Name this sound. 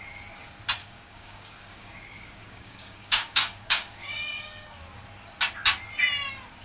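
cat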